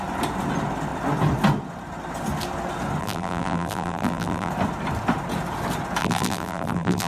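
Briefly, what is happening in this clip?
Crawler bulldozer's diesel engine running steadily as it climbs a trailer ramp, with its steel tracks clanking and several loud metal bangs.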